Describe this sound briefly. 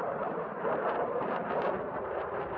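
F-22 Raptor's twin Pratt & Whitney F119 turbofans passing overhead: a loud, steady rushing jet noise.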